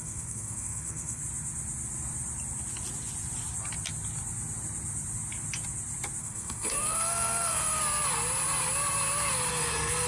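A power tool's small electric motor starts abruptly past the middle and runs for about four seconds, its whine wavering and sliding down in pitch. Crickets chirr steadily throughout, and there is one sharp click about four seconds in.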